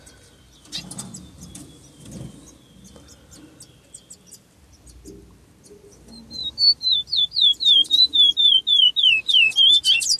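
A fledgling songbird's begging calls while it is hand-fed: a rapid run of high, short chirps, about four a second, starting about six and a half seconds in and slowly falling in pitch. Before that, only faint handling sounds.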